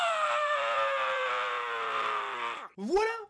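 A man's long, loud shout of joy, held for about three seconds with its pitch slowly falling, followed by a short second yell.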